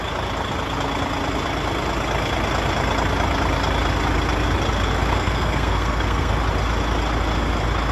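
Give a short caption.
Paccar MX 460 hp straight-six diesel engine of a DAF XF105 tractor unit idling steadily, a continuous deep low rumble.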